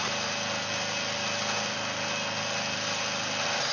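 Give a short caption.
Timberking B-20 portable bandsaw mill sawing a walnut log: the mill's engine running under load with the steady hiss of the band blade cutting.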